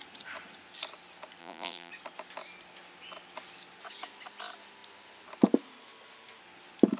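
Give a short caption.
A SunwayFoto GH-02 metal gimbal head being handled.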